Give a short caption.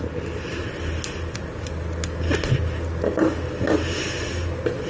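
A plastic Teenage Mutant Ninja Turtles action figure and its parts being handled: scattered light clicks and knocks of hard plastic against plastic and against a tabletop.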